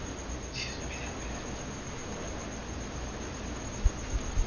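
Crickets chirping in a steady, high, rapidly pulsing trill, with a couple of low thumps near the end.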